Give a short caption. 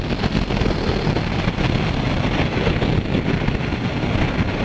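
Kawasaki Z900 motorcycle riding along at speed: wind buffeting the microphone over the steady running of its inline-four engine.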